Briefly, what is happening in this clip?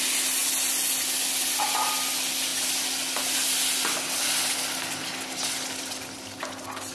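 Water poured into a hot steel pan of roasted semolina and tempering sizzles loudly.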